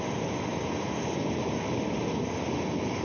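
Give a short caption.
Large propane torch burning steadily: the continuous rushing noise of its flame, played over stainless steel to heat-tint it blue.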